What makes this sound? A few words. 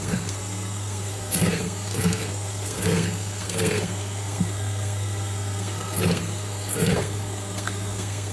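sewing machine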